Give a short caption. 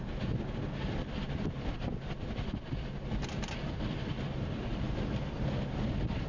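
Steady low hum of an idling vehicle engine mixed with wind noise on the microphone, with a few scattered clicks.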